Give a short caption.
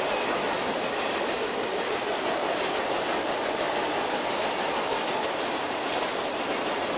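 Freight train rolling across a steel truss bridge.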